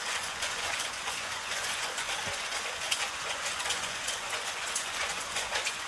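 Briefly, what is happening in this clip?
Steady rain falling during a thunderstorm, an even hiss with occasional sharper drop hits.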